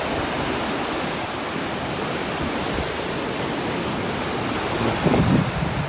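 Ocean surf washing onto a sandy beach, a steady hiss, with a brief louder low rumble about five seconds in.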